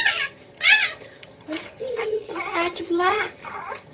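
Newborn Old English Sheepdog puppy crying: several short, high, rising-and-falling squeals, the loudest about a second in.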